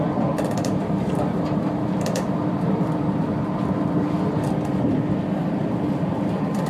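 Cabin running noise of a Chiba Urban Monorail suspended car in motion: a steady hum with a steady tone that fades out about halfway, and a few faint ticks and rattles.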